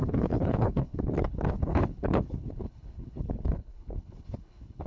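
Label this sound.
wind noise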